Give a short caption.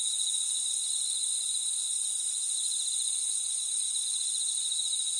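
A chorus of autumn insects, crickets among them, trilling on without a break at several high pitches layered together.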